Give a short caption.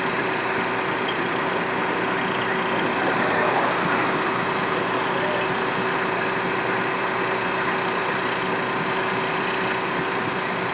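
Heavy tow truck's diesel engine idling steadily.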